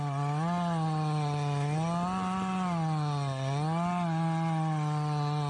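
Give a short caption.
Two-stroke petrol chainsaw cutting into a tree stump, its engine pitch sagging and recovering as the chain bites into the wood.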